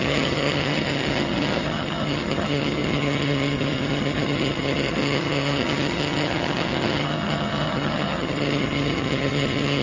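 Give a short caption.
Racing kart engine heard from on board at full race pace, its pitch rising and falling as the throttle opens on the straights and lifts for the turns.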